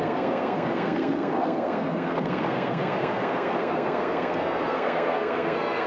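Steady, dense vehicle noise as a car drives fast through a thick cloud of dust.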